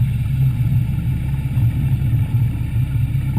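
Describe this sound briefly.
Underwater scooter running steadily, heard as a loud, even low rumble, with a click and a couple of brief dropouts.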